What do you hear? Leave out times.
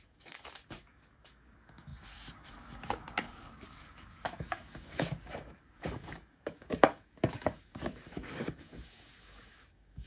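Hands handling photocards and a boxed disc set on a table.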